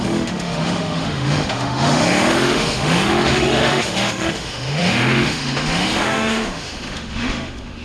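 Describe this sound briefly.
Off-road racing buggy engine revving hard.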